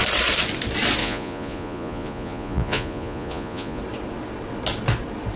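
Foil trading-card pack wrapper crinkling as it is pulled off, for about a second. Then a few faint clicks as the cards are thumbed through by hand.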